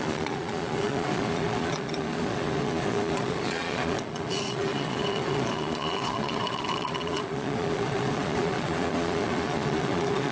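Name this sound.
machine hum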